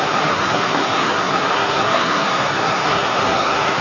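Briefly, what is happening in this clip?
Rain falling steadily on trees and leaves, a loud, even hiss.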